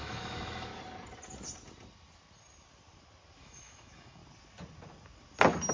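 Low outdoor background rumble, then near the end a loud sudden thump as a man steps up onto the body of a wrecked car.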